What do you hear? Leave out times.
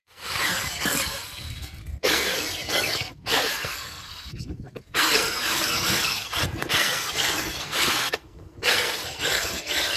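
Sandpaper rubbed by hand along the edge of a plywood board in fast back-and-forth strokes, rounding off its edges and corners. It comes in several stretches broken by short pauses.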